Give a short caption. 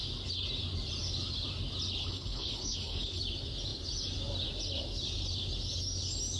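Many birds chirping continuously over a low, steady city rumble.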